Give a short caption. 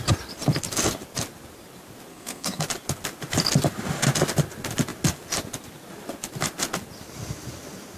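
A donkey foal's hooves stepping on hard, stony dirt while it nudges a plastic ball about: irregular light taps and scuffs, with two brief lulls.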